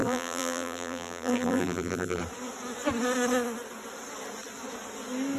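Honey bees buzzing around an opened hive, with bees passing close to the microphone in loud swells about four times, the pitch bending as each goes by.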